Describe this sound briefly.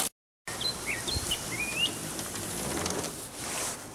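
Large cardboard box of a folding table being opened and handled: cardboard rustling and scraping with a few sharp knocks.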